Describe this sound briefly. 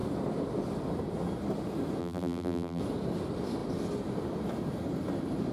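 BNSF freight train's cars rolling past: a loud, steady rumble of steel wheels on the rails.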